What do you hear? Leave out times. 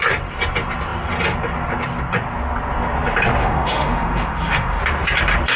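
A wire coat hanger being worked by hand into the roof channel and pillar of a VW bay-window van, giving scattered sharp clicks, scrapes and rubbing.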